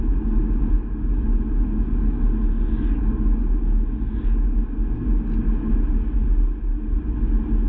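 Astra GTC on the move: steady low rumble of engine and tyre noise with no breaks or gear changes.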